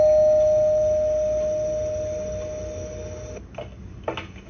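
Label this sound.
chime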